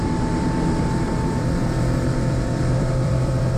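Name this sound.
outboard motor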